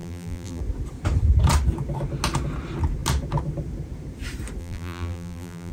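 A few faint, scattered clicks and a soft knock from handling a 30-pin charging cable, an iPod touch and a power bank; the iPod's plug-in charging chime does not sound, which the owner puts down to a bad cable.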